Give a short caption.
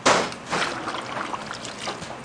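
Wire balloon whisk beating a runny mixture in a large stainless steel bowl.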